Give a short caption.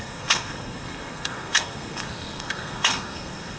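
A firesteel (ferro rod) struck with a scraper to throw sparks onto tinder.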